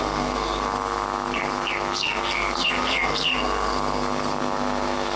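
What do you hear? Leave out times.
Small birds chirping.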